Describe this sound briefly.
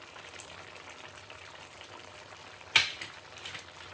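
Chicken, vegetables and coconut-milk sauce simmering in a stainless steel wok, a steady bubbling sizzle. Four sharp knocks or clicks break through it.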